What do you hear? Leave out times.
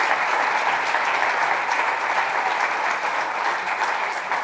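Audience applauding a graduate.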